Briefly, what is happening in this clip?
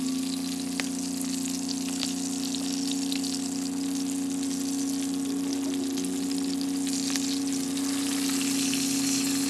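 Split fish frying in hot oil in a nonstick pan.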